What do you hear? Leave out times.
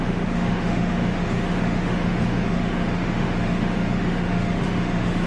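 Diesel engine idling steadily with a low hum.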